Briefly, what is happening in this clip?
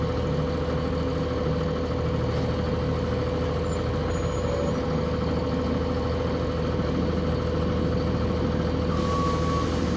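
Cummins ISC diesel engine of a 1999 Nova Bus RTS heard from on board, running with a steady hum.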